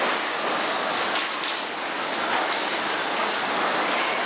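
Electric bumper cars running across a rink floor, a steady noisy hiss and rattle.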